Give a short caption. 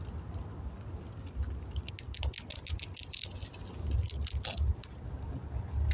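Fox squirrel gnawing a peanut.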